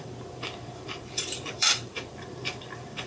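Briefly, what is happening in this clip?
A person chewing a mouthful of lasagna and salad: soft, irregular wet mouth clicks and smacks.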